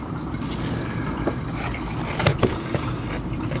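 Handling noise from trading cards and a metal card tin: two quick light clicks about two and a half seconds in, over low room noise.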